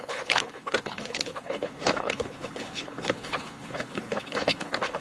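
Irregular small clicks, taps and rattles of fingers working a plastic wiring connector loose under a Jaguar XK8's centre console.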